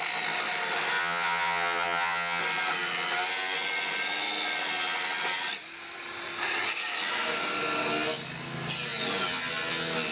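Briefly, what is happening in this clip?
Angle grinder cutting rusty corrugated metal sheet.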